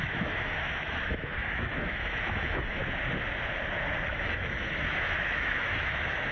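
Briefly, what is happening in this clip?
Surf and rushing whitewater splashing over a surfboard, with wind buffeting the board-mounted action camera's microphone.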